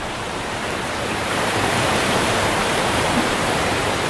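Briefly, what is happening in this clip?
Ocean surf: waves breaking and washing ashore in a steady rush.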